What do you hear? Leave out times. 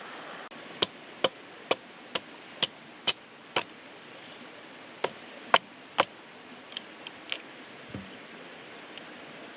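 Wooden baton striking the spine of a fixed-blade knife to split a pole.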